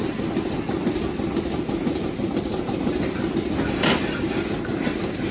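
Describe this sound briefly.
Milking-parlour machinery running: the milking machines' vacuum and pulsation system makes a steady, busy mechanical noise, strongest in the low range. A few sharp knocks stand out.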